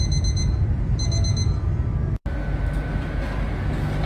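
Commuter train's door warning beeper sounding two quick runs of rapid high beeps over the low rumble of the train. The sound drops out for an instant about two and a half seconds in, then a steady low train hum with a faint high tone goes on.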